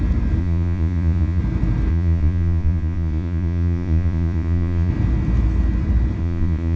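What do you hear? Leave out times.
Steady low rumble of a jet airliner's engines and airframe, heard from inside the passenger cabin while the plane rolls on the ground before takeoff.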